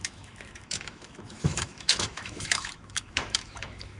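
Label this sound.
knocking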